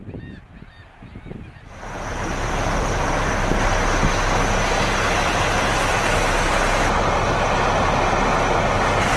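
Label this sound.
storm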